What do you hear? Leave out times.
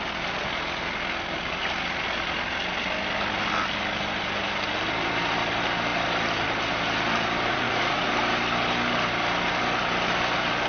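Tiller-steered outboard motor running steadily as the boat trolls, with water and wind noise over it.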